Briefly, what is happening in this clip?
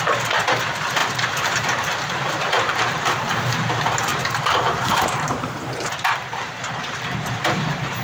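Steady rain, with many separate drops and drips tapping sharply throughout, over a low rumble that swells and fades.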